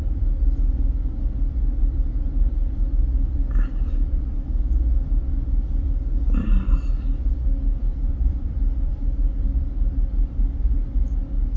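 Steady low rumble and hum in the room, with a short murmur of voice about six and a half seconds in.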